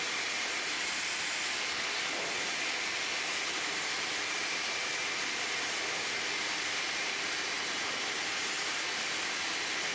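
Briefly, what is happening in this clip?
Steady drone of engine and propeller noise inside the cabin of a Tecnam P92 Eaglet light aircraft in level cruise flight, with an even level throughout and a strong hiss in the upper range.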